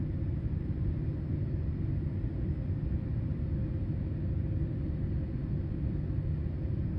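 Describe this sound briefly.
Steady cabin noise of a Boeing 787-8 airliner in flight: a dense, even rumble of engines and airflow.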